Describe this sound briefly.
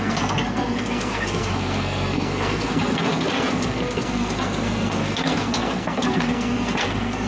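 Caterpillar backhoe loader's diesel engine running steadily under working load, heard from inside the cab. Frequent knocks and cracks come from the backhoe bucket tearing at soil and tree roots.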